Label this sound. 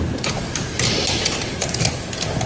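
ratchet wrench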